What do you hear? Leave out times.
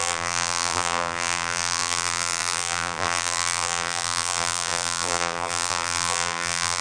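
Kyosho Mini-Z MA-020 all-wheel-drive RC car running laps: the high whir of its small electric motor and drivetrain gears, with its plastic drift tires scrubbing on the track mat. The sound rises and falls with the throttle, easing off for short moments through the corners.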